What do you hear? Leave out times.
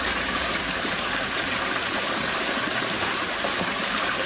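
Water from an artesian spring splashing down over rocks in a small cascade: a steady, unbroken rush.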